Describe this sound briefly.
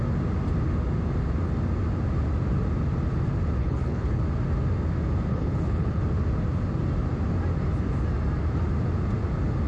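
Steady cabin noise of an Airbus A320 in flight: an even, low roar of the jet engines and the air rushing past, heard from inside the cabin at a seat over the wing.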